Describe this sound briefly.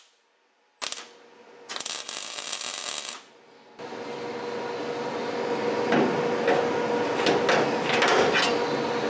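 MIG (wire-feed) welding of 12-gauge steel patches onto a dump truck box's uprights.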